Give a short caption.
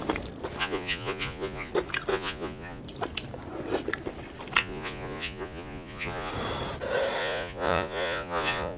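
Close-miked eating of hot and sour glass noodles in soup: noodles slurped off chopsticks and chewed, with many small wet mouth clicks and smacks.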